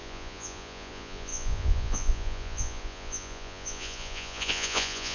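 A series of six short, high chirping calls spaced roughly half a second apart, which the hunter takes for a red squirrel. Crackly rustling follows near the end.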